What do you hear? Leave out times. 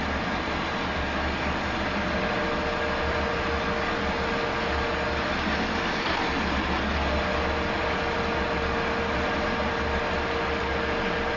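Metal lathe running with a chrome-plated steel rod spinning in its three-jaw chuck: a steady motor and gear hum.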